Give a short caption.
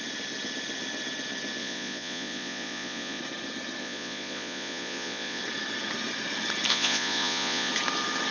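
Footsteps crackling through dry leaf litter.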